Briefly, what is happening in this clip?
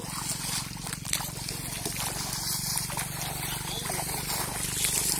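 Shallow water sloshing and splashing as someone wades through a flooded rice field pushing a bamboo-framed push net, with small irregular splashes throughout.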